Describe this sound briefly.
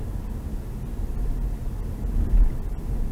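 Steady low rumble of engine and tyre noise inside a Hyundai i30's cabin at highway speed.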